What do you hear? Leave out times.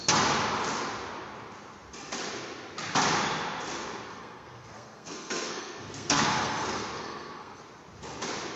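A squash ball being hit by a racket and rebounding off the walls of a squash court in a continuous solo rally.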